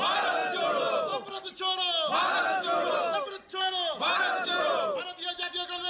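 A crowd of men shouting political slogans in unison, one loud chanted phrase about every second.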